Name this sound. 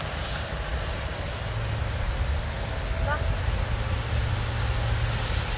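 background noise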